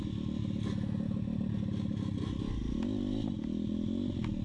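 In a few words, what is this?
motorcycle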